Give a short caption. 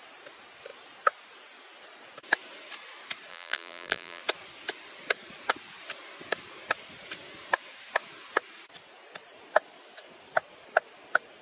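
Chopping: a few scattered knocks.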